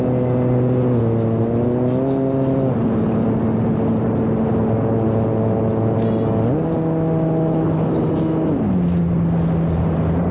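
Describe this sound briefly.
Electric motor and propeller of a homemade radio-controlled seaplane in flight, a steady pitched drone.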